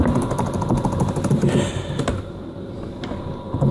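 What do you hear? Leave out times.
Typing on a Toshiba Satellite L300D laptop's keyboard: irregular keystroke clicks in short runs.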